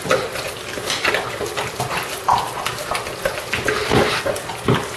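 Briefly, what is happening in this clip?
Dogs eating raw meat from their bowls: wet chewing and smacking of jaws with an irregular run of sharp clicks.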